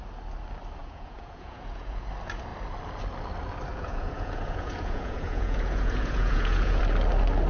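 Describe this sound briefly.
A motor vehicle passing by.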